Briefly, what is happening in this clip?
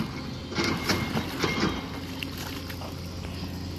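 A steady low motor hum.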